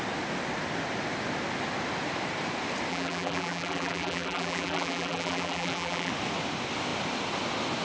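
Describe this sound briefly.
Ocean surf breaking and washing onto the beach: a steady, continuous rush of white water with no pauses.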